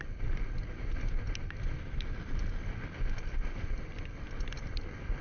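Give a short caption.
Fatbike rolling along a packed snow trail: a steady noise from the wide tyres on snow.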